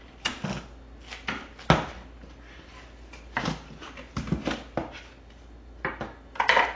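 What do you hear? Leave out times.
Kitchen items being handled on a countertop: irregular light knocks and clinks as things are picked up and set down, with the rustle of a cloth wiping.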